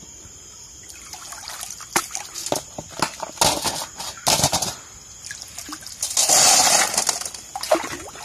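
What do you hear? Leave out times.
Shovel digging wet gravel from the bottom of a flooded, muddy pit: irregular scrapes and knocks of the blade on stones, with water sloshing and splashing.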